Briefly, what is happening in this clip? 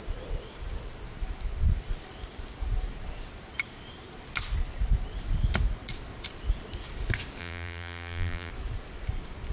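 A steady, high-pitched chorus of insects.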